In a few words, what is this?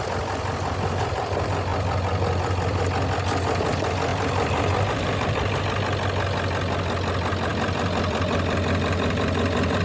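truck engine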